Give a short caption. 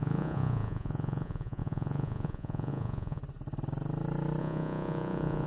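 Cruiser motorcycle engine running close by.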